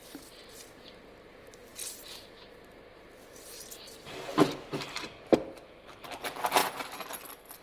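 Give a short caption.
Small metal hardware clinking and clattering as a hand rummages through a drawer of keys, screws and bits, a dense run of metallic clicks after a few faint scattered ticks.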